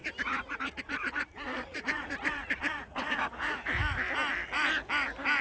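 Ducks quacking: a rapid run of short, overlapping calls from several birds.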